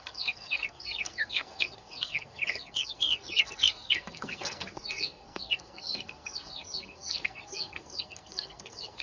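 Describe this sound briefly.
A group of chicks peeping constantly.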